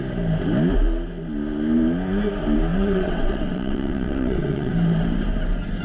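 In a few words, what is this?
motocross bike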